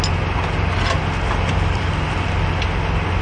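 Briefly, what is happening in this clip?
Semi truck's diesel engine idling with a steady low hum.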